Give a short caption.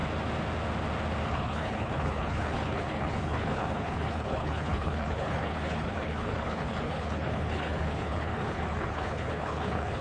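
Motor and propeller of the aircraft carrying the camera running steadily at cruise.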